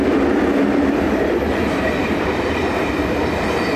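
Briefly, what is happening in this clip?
Oil train of rail tank wagons passing close on a curve behind a 422 class diesel locomotive.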